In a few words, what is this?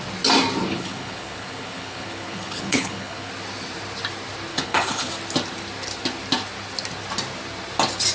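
cooking pot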